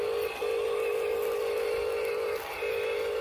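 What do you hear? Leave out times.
Electric drive motor and gearbox of a Huina 1573 RC dump truck, a steady whine that cuts out and starts again more than a dozen times as the throttle is applied and released in short bursts.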